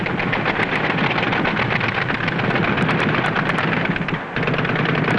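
Rapid machine-gun fire, a dense unbroken stream of shots with a brief break about four seconds in.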